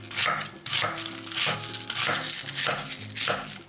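Chef's knife slicing cabbage into strips on a wooden cutting board: about six even cuts, each a crisp crunch that ends in a knock of the blade on the board, roughly one every 0.6 seconds.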